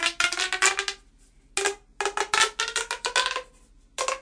One of those bendy straw tube things
bendable, bendy, hollow, noise-maker, pop, popping, snaps, toy, tube